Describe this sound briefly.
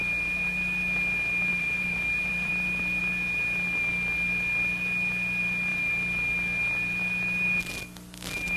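A steady, high pure tone, the sine-wave signal that sets the vibrated particles in motion, over a low hum.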